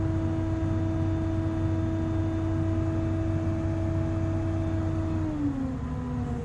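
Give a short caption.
Truck crane's diesel engine speeding up under hydraulic load as the first telescopic boom section extends.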